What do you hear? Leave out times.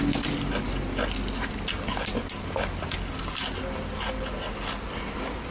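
Close-up chewing of crisp raw greens and spicy salad.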